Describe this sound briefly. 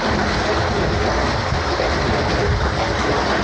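Wastewater rushing and churning in a sewer manhole, flowing again after high-pressure jetting has cleared a blockage in the line, with a steady low hum underneath.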